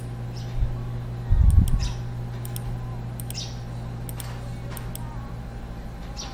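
A few sharp computer mouse clicks over a steady low hum, with dull low thumps about a half and one and a half seconds in.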